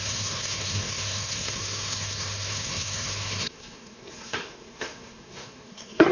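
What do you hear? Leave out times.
Battered grasshoppers sizzling as they fry in hot oil in a pan.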